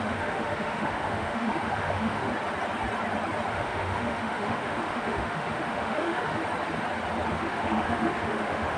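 Steady background noise, an even hiss throughout, with a few faint soft low thumps now and then.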